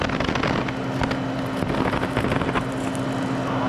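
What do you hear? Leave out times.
A 2,000-watt laser burning through a cardboard box.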